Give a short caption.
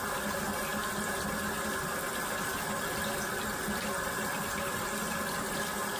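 Bathroom sink tap running steadily while a face is rinsed with a wet washcloth.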